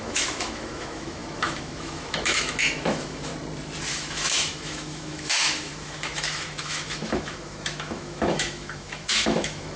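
Irregular sharp clicks and taps as dry lasagne sheets and vegetables are laid into a glass baking dish, over a faint steady low hum.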